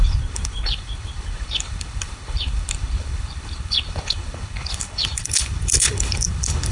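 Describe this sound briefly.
Raw shrimp being peeled by hand.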